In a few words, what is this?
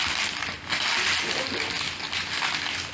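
blanket rustling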